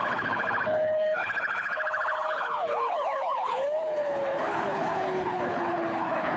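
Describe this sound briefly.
Emergency vehicle sirens in three clips.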